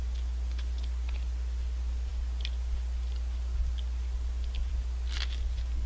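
Crunching and chewing of a crisp wafer ice cream cone with almond topping: scattered short crunches, one louder crunch about five seconds in, over a steady low hum.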